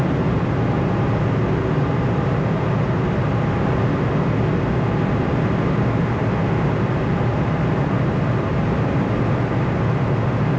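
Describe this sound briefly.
Steady cabin drone of an Embraer E190 airliner in cruise, heard from inside the cabin by the wing: a loud, even rush of airflow and engine noise, strongest low down, with faint steady tones over it.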